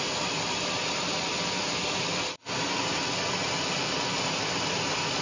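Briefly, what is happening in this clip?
Band sawmill blade cutting lengthwise through a large squared teak log, a steady sawing noise.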